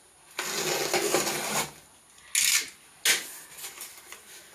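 Yellow utility knife slicing along the packing tape on a cardboard box, a scratchy cut lasting about a second, then two short, sharp rasps as the tape and cardboard flaps are pulled apart.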